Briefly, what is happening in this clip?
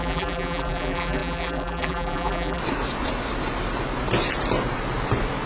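Tailoring scissors snipping through a paper pattern sheet: faint scattered ticks.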